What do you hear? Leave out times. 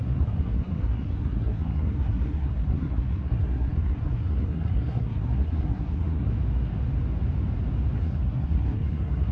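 Steady low rumble and hiss of a Shinkansen bullet train running at speed, heard from inside the passenger cabin.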